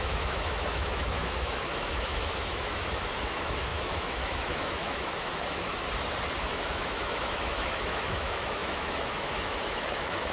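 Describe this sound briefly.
Waterfall pouring into a plunge pool: a steady rush of falling water.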